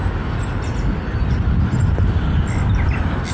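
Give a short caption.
Birds calling now and then over a steady outdoor rush.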